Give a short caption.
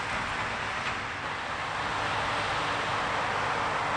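New Holland CR10.90 combine harvester cutting and threshing wheat, a steady machinery drone mixed with the engine of the John Deere tractor pulling a grain cart alongside.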